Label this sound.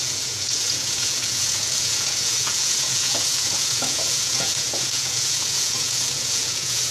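frying onion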